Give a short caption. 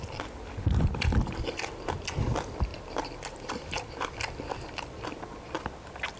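A person eating close to the microphone.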